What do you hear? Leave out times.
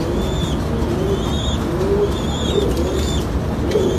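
Domestic pigeons cooing without pause, several low coos overlapping one another.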